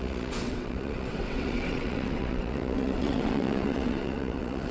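Koleje Mazowieckie EN57 AKM electric multiple unit running past along the platform: a steady rumble and hiss of the moving train with a low hum underneath, and one sharp click about half a second in.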